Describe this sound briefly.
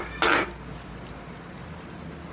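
Metal ladle stirring a liquid stew in a metal wok, knocking and scraping against the pan in sharp clinks at irregular intervals, about a dozen in all, several in quick clusters.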